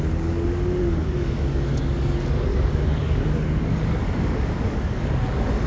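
Steady low rumble of nearby motor traffic with a constant engine hum, and a brief engine note that rises slightly and fades about a second in.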